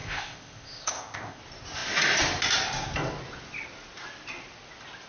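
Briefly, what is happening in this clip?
Chain hoist being worked in repeated pulls.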